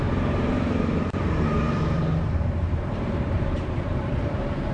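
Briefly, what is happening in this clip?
Kachoris deep-frying slowly in a large kadai of hot oil, under a steady low rumble. A few light metal clicks come as a skewer turns them.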